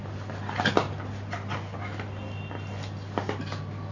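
Light handling noise of a cardboard phone box and its paper insert: a few soft clicks and rustles, the strongest about a second in, over a low steady hum.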